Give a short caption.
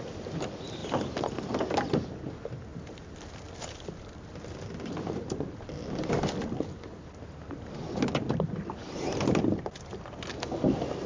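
Footsteps crunching and crackling over a bed of dry, flattened reed stalks, with the hull of a small boat scraping through the reeds as it is hauled ashore by its rope. The crackling comes in irregular bursts.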